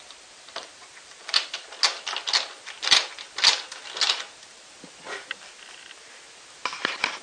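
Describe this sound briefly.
Metal clamp hardware on a CNC router bed clicking and clinking as the hold-down clamps are tightened with a screwdriver.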